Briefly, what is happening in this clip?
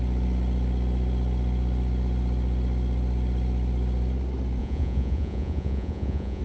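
Kubota L48 tractor-loader-backhoe's four-cylinder diesel engine running steadily while the backhoe digs, its level dipping slightly now and then.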